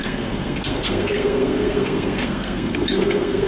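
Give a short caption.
Light clicks and taps of eggshell as an egg is separated by hand over a glass bowl, the yolk passed between the shell halves.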